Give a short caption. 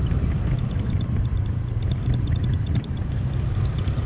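Steady engine drone of a moving motorbike with wind and road noise, amid surrounding city traffic.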